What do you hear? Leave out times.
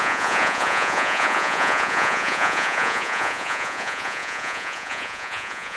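Audience applauding.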